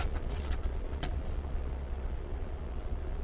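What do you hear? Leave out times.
Steady low rumble of a vehicle.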